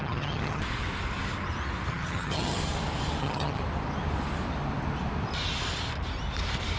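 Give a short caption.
BMX bike tyres rolling over a concrete skatepark.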